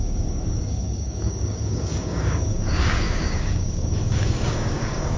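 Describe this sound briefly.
Steady high-pitched chirring of night insects, over a constant low rumble of handling noise, with a few soft footsteps on the concrete floor.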